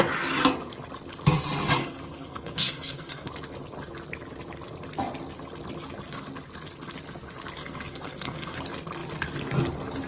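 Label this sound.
cooking pot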